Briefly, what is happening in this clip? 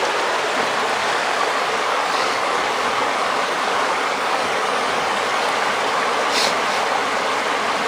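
Mountain creek water rushing over rocks, a steady, even rush of water.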